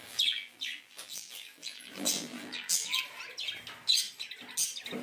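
Budgerigars chirping and chattering in a fast run of short, high calls.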